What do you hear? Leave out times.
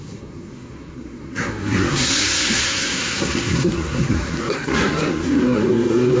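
Metro train starting off from a station.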